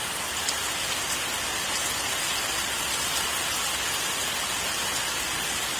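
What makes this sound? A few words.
rain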